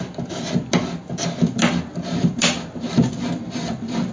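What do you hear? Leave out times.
Utility knife blade sawing and scraping through the thick plastic neck of a jerrycan, in uneven runs of rasping strokes.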